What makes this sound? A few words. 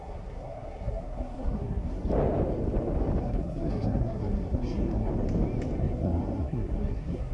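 wind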